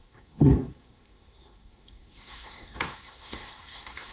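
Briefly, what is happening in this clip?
Hands working wet plaster onto a sculpture's base plate.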